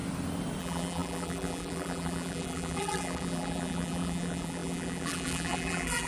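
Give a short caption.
Traffic running past on a road bend.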